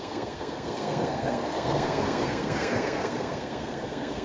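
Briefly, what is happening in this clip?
Small waves breaking and washing over rocks at the waterline.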